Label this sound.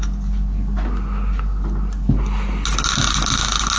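fishing reel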